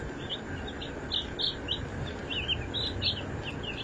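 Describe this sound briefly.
Baby chicken chick peeping over and over.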